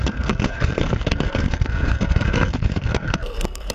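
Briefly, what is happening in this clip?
Onboard sound of a radio-controlled car driving fast over tarmac: a dense, rattling rumble of tyres and chassis vibration.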